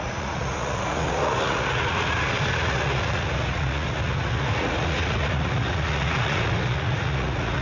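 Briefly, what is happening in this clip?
Jet engines of a Ryanair Boeing 737-800 (CFM56 turbofans) running on the runway.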